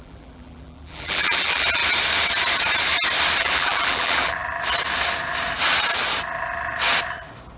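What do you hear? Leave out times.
Airbrush spraying in long, hissing passes with several short breaks as the trigger is let off and pressed again. This is the angled white highlight coat sprayed from above over black primer (pre-shading).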